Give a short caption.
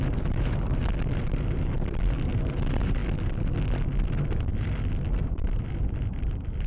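Car driving on the road, heard through a dashcam inside the cabin: loud, steady road and wind noise with a heavy low end.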